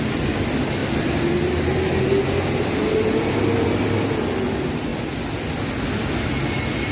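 Heavy rain pouring down in a storm, a steady loud hiss with a low rumble beneath it. A faint tone rises and then falls between about a half and four and a half seconds in.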